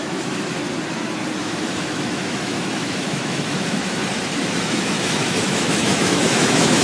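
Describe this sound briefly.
A freight train's autorack cars roll past, steel wheels rumbling and rushing on the rail.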